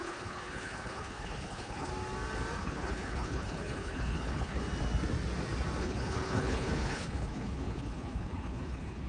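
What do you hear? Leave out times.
High-performance V8 sports car accelerating hard at full throttle, the engine note climbing in pitch again and again as it shifts up through the gears.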